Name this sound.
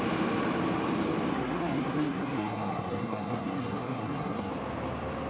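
vehicle engine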